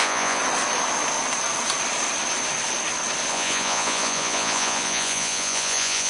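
Crickets chirping in a steady high trill, with the low running noise of a car rolling slowly up, loudest at the start.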